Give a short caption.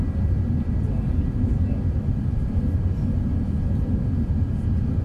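Steady low roar inside the cabin of an Airbus A380 in descent, from its four Rolls-Royce Trent 900 engines and the airflow, heard from a window seat over the wing, with a faint steady high-pitched whine above it.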